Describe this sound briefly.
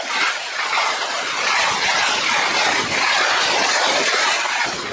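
Wind rushing over the microphone while skiing downhill, with the hiss of skis on snow; the rush swells and eases in waves.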